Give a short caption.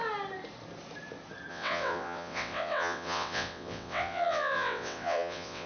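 Puppy whining: several long whimpers that fall in pitch, with sharp clicks between them.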